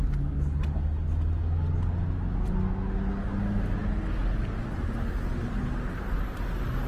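Road traffic close by: a motor vehicle's engine running with a steady low hum over tyre and road noise.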